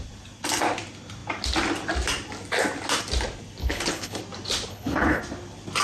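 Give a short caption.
Plastic toys knocking and clattering as they are picked up off a wooden floor and put away, in irregular clicks, taps and rustles.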